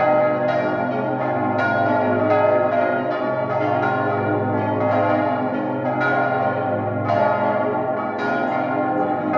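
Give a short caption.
Full peal of swinging church bells, tuned on A-flat with the largest bell on low A-flat, mostly cast by Johann Hahn of Landshut. Many bells strike out of step, so the strokes overlap into a continuous, steady clang with a deep hum beneath.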